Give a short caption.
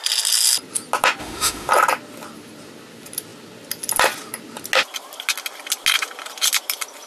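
Small metal parts clinking as they are handled.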